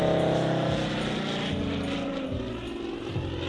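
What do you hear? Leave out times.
Five-cylinder Valach VM-250 R5 radial engine of a half-scale RC Bücker Jungmeister biplane in flight.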